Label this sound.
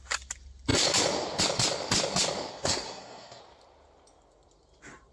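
pistol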